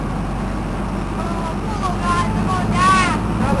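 A boat's engine runs with a steady low rumble under children's excited voices; one voice rises loudest about three seconds in.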